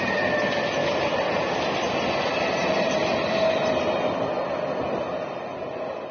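Electric multiple unit (EMU) suburban train running past over a railway bridge, steady wheel-on-rail noise with a faint steady tone under it. The noise fades away near the end as the last coach passes and the train draws off.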